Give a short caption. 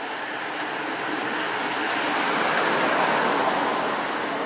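A car passing along the street.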